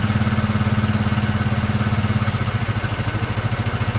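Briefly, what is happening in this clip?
Engines running at idle.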